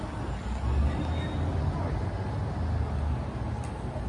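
City street traffic noise: a steady low rumble of passing vehicles, swelling twice.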